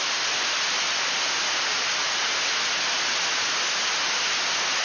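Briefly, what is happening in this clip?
KSLV-II third-stage 7-tonne-class liquid rocket engine firing at steady thrust in a long-duration hot-fire test: a loud, unbroken rush of noise, heavy in the highs like a hiss, that does not change.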